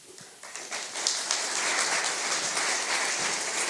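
Audience applauding in a lecture hall, the clapping building up about a second in and then holding steady.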